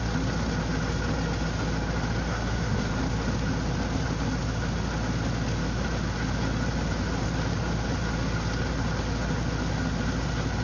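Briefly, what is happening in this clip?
Holder compact tractor's diesel engine running steadily while mowing, with a thin steady high whine over the low engine hum.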